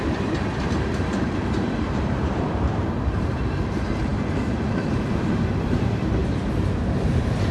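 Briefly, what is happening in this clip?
A CSX freight train's cars rolling past close by.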